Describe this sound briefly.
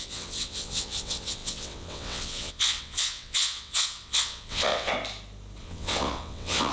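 Hands working seasoned pork loin and onion in a bowl for a shashlik marinade.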